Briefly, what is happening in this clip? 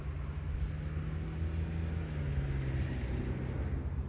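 Helicopter hover-taxiing across an airfield.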